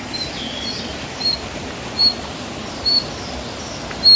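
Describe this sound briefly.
Forest birds calling.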